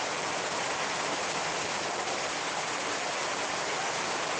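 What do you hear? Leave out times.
Heavy rain falling steadily.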